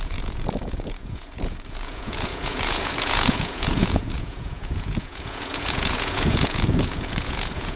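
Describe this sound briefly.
Wind buffeting the microphone while cycling along a concrete path, with a steady low rumble and frequent small knocks and rattles from the ride.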